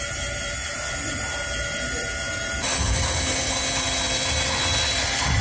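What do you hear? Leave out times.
A small electric motor whining steadily.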